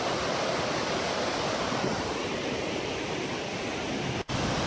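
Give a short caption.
Waterfall and river rapids in spate: a loud, steady rush of white water.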